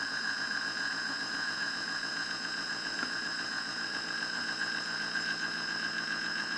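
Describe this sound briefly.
Sailboat's engine running steadily while motoring, with an unchanging drone and a steady high whine on top.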